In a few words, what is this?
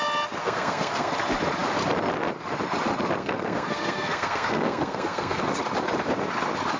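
train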